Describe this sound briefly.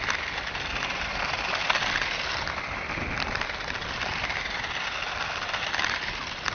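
Converted My Little Pony Equestria Girls radio-controlled toy car and its camera trailer running over coarse tarmac: a continuous rough rumble and rattle of small wheels, with wind noise on the microphone.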